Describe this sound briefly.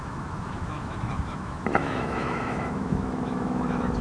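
Wind rumbling on the microphone, with indistinct voices talking.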